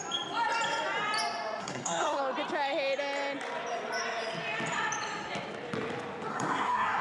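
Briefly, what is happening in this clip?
Basketball dribbled on a hardwood gym floor, with players' and spectators' voices echoing through a large gym.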